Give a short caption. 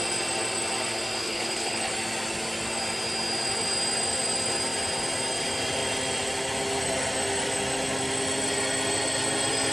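DJI Phantom quadcopter's motors and propellers buzzing steadily, a whine made of several fixed pitches with a thin high tone above.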